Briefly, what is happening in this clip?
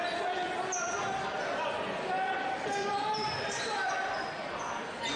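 Basketball game in a large echoing gym: a ball being dribbled on the hardwood floor, short high sneaker squeaks, and the crowd talking and calling out throughout.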